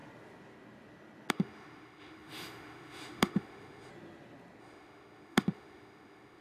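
Computer pointer button clicking: three press-and-release pairs, about two seconds apart, over a low room hiss.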